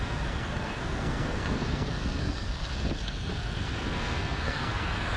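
Steady wind rush on the microphone of a moving motorbike, with the low rumble of traffic underneath.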